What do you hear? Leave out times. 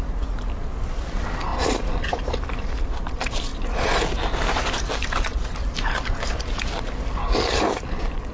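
Close-up eating sounds of spicy stir-fried rice noodles: irregular slurping, chewing and biting, with a few longer slurps spread through.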